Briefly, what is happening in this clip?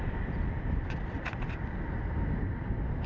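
Wind buffeting the microphone of a bike-mounted action camera while a road bicycle rolls along at speed, a loud steady rumble with tyre noise on the tarmac.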